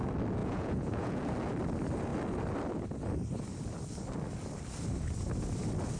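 Heavy wind buffeting the microphone of a camera carried by a kitesurfer while riding, a steady low rush with the sound of water running under the board.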